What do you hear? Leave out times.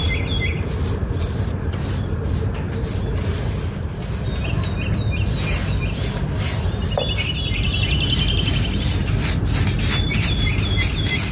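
A paintbrush rubbing and scrubbing paint onto a wooden table in short strokes, over a low steady background noise.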